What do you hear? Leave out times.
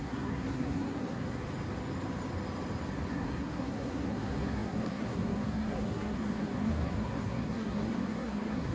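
Auto-tie horizontal hydraulic baler running: the steady hum of its motor and hydraulic pump, with a faint whining tone that comes and goes.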